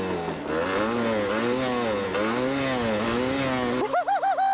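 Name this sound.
motorcycle engine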